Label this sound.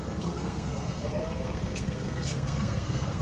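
engine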